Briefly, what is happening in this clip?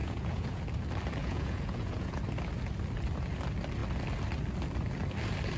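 Heavy rain pattering on the fabric of a carp-fishing bivvy, over a steady low rumble of gale-force wind.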